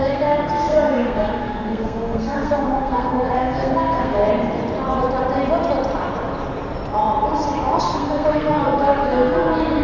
St Vincent de Paul, Paris, France - Late trains
Announcement of late trains, because of complicate weather conditions. You can hear the enormous schedule panel, which sadly had been destroyed and replaced with anonymous and disgracious small TV.
5 January 2015, ~10:00